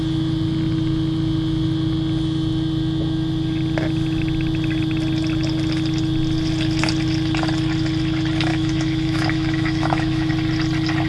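Liquid filter-bacteria culture poured from a bottle in a thin, steady stream into a plastic measuring jug, trickling as the jug fills. A steady low hum runs underneath.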